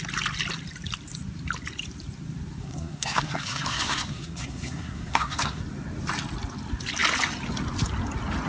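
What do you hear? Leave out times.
Hands working in shallow muddy water: sloshing and trickling.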